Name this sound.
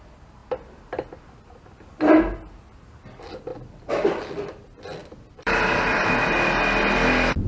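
hand work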